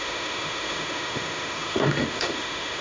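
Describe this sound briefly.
Hot air gun of an 862D+ SMD rework station blowing a steady hiss of air onto a circuit board to melt the solder holding two wires.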